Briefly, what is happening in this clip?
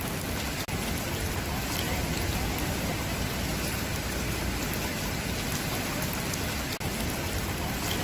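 Swimming pool water splashing and trickling steadily.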